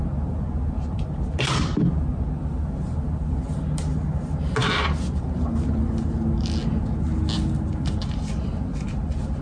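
Soft handling noise of hair and a foam flexirod being wound, with two sharp clicks, about one and a half and four and a half seconds in, and a few fainter ticks.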